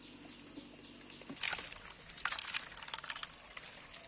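Wet mud squelching and crackling in an irregular run of sharp clicks as someone wades through the drained pond bed. Before it, a faint steady hum runs for about the first second and a half.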